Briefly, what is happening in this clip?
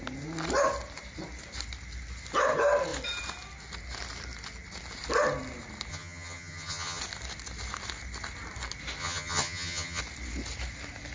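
Dog barking.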